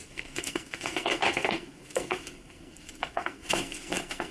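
Clear plastic packaging crinkling and rustling in irregular bursts as it is handled around a dropper seatpost, loudest about a second in and again near the end.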